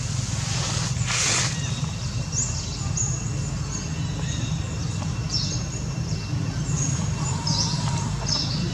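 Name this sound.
ambience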